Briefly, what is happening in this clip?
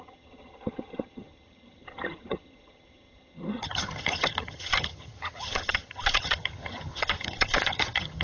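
Heard through an underwater camera.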